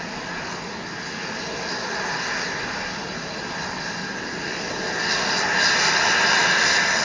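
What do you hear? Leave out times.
Twin Pratt & Whitney PT6A turboprops of a Beechcraft King Air 350 running at taxi power as the aircraft rolls past: a steady whine with many held tones over propeller noise.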